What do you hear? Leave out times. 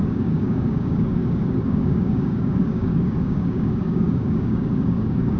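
A steady, unchanging low rumble of machinery noise, with no breaks or changes in level.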